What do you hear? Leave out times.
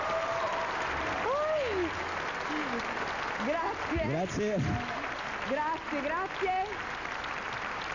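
Studio audience applauding steadily, with voices speaking over the applause.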